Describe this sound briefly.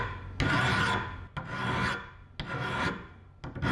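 Hand filing.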